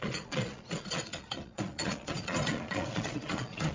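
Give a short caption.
Leftover charcoal and ash raked and scraped around the metal charcoal grate of a Weber charcoal kettle with a hand tool: a fast, continuous rattle of scraping and clinking that starts with a sharp knock.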